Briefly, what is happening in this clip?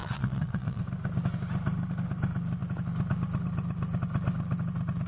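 Small four-wheeler's engine idling steadily, with a fast, even pulse of exhaust beats.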